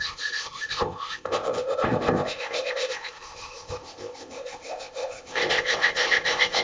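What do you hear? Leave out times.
Hand wire brush scrubbing surface rust mixed with dirt off the sheet-metal wheel arch of a VW LT 28 van, in quick back-and-forth strokes.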